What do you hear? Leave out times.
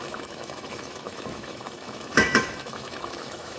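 Thick chicken korma sauce bubbling and popping as it simmers in a stainless steel pot.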